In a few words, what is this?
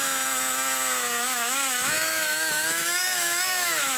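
chainsaw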